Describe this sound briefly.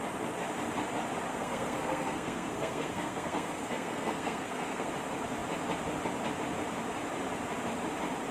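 Steady background noise with faint scattered ticks and clicks. The level stays even, with no rise or fall.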